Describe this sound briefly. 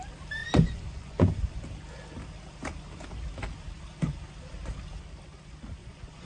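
Knocks and footfalls on a wooden deck while a living-shell tent is pitched, with its poles and fabric being handled; about ten sharp knocks.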